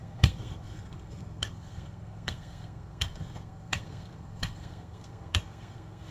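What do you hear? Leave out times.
Brayer rolling acrylic paint out across a gel printing plate.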